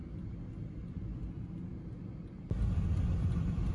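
Car road noise heard from inside the cabin, a steady low rumble that suddenly gets louder about two and a half seconds in.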